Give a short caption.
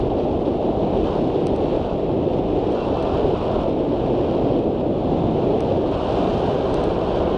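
Steady, loud rush of wind buffeting the microphone of a hang glider's wing-mounted camera in flight.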